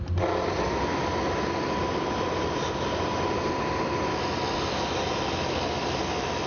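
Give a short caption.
A small lathe turning a wooden handle blank, with its dust extraction running.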